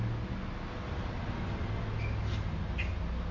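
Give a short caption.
Steady low vehicle rumble.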